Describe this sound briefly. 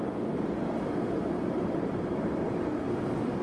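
An MTR metro train running through the station without stopping, a steady rumble of wheels and traction heard behind the platform screen doors.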